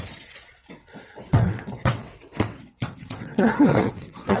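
Dog playing with a ball on a tiled floor: a few sharp knocks through the first half, then a short whine near the end.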